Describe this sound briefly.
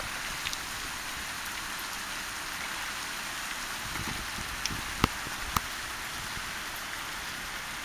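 Steady rain-like hiss of outdoor background noise.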